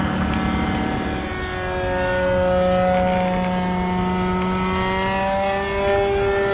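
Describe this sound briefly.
Radio-controlled P-51 Mustang model's small two-stroke glow engine and propeller running hard during takeoff and climb-out, a steady buzzing drone whose pitch glides down and back up as the model flies past.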